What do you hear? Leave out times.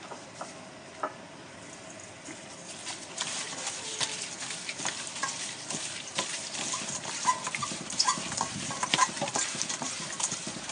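Gloved hands massaging dry seasoning into raw crocodile tenderloin in a stainless steel bowl.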